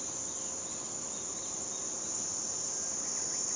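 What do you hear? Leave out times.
Summer insect chorus: a steady, high-pitched shrill buzz.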